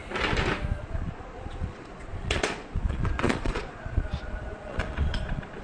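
Several sharp, irregularly spaced plastic clicks and knocks from thin PVC pipe rings, a marker pen and a hacksaw being handled on a tabletop.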